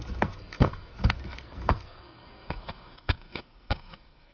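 Footsteps of people walking in boots: sharp, irregular knocks a few times a second, thinning out and growing fainter in the second half before cutting off just before the end.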